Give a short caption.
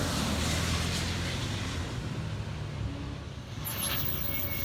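Jet airliner engines as the aircraft pass low overhead.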